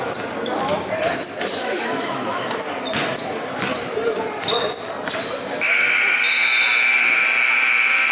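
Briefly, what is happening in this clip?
Basketball bouncing on a gym's hardwood floor among many voices echoing in the hall.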